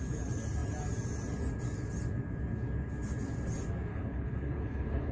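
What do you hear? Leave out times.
Small metal RC winch running, its electric motor and gears whirring steadily as it reels in the wire cable and drags an RC crawler across a tiled floor.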